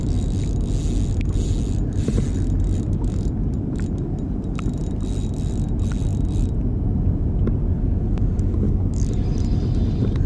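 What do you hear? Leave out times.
Fishing reel being wound in during a fight with a fish, its mechanism clicking and scraping over a steady low rumble.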